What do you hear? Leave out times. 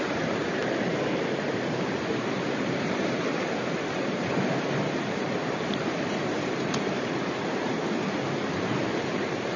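Fast-flowing river current rushing steadily over and around rocks.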